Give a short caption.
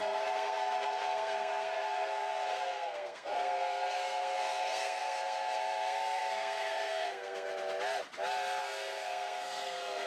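Steam locomotive's chime whistle sounding a chord of several notes in long, near-continuous blasts, each cut short by a brief dip in pitch as it closes.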